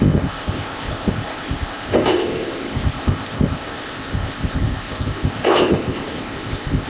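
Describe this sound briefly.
Handling noise of bolts and a steel attachment frame being fitted together: uneven low knocks and bumps.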